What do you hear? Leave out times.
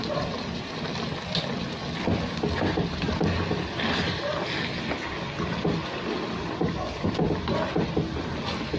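Glutinous rice being stirred into simmering coconut milk and sugar in a nonstick pan with a wooden spatula: a steady simmering hiss.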